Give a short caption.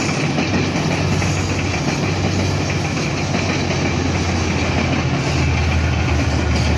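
A VIA Rail passenger train passing behind its diesel locomotive, with engine noise and wheels running over the rails.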